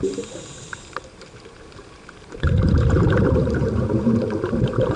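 Scuba diver breathing through a regulator underwater. A short hiss of inhaled air comes near the start, and about halfway in a long, low bubbling rumble of exhaled bubbles begins and runs on.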